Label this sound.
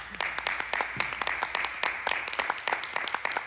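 applause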